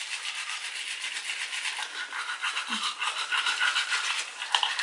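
Two people scrubbing their teeth with manual toothbrushes, one of them bamboo: a steady, fast, scratchy hiss of bristles on teeth.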